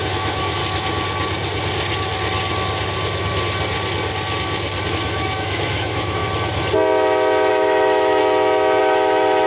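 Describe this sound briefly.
CSX diesel freight locomotive accelerating, heard from alongside.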